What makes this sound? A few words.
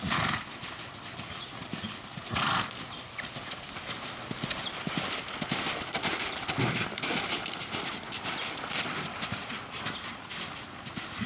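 horse hooves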